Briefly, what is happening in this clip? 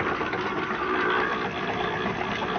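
Belt-driven sugarcane roller mill running steadily under power as cane stalks are crushed between its steel rollers to press out the juice, a continuous mechanical noise with a fast, even ticking.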